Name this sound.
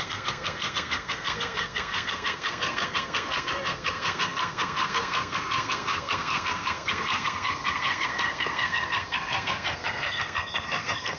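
steam locomotive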